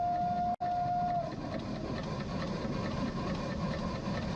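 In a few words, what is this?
steam locomotive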